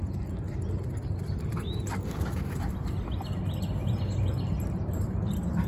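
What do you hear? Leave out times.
Two dogs, a border collie and a dark brown Labrador-type dog, moving about and breathing close by while fetching tennis balls, over a steady low rumble.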